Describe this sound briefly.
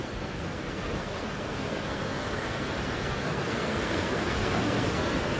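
Ocean surf washing over a rock shelf.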